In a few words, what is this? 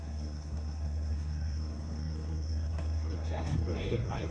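airplane engine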